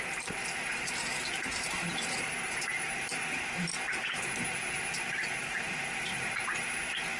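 Scattered light metallic clicks and taps of a small steel blank and clamp being handled and tightened with an Allen key on a milling fixture, at irregular intervals over a steady faint hiss.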